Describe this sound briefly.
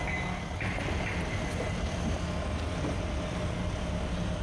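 Steady low rumble of city street traffic noise.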